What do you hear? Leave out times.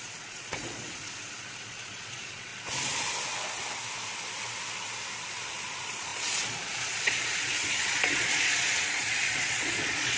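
Raw chicken pieces sizzling in hot oil in a metal pot with fried onions and spices.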